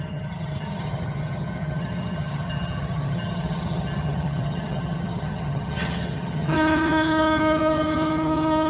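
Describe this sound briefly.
Diesel switcher locomotives running with a cut of boxcars, their engine rumble slowly growing louder.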